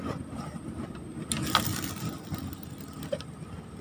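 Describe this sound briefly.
Spinning fishing reel being worked by hand, with faint mechanical ticking.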